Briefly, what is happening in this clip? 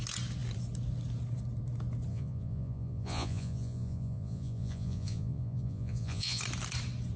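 Plastic wrap and bubble wrap crinkling and rustling as stainless steel table parts are handled, with a handful of sharp metal clinks and knocks.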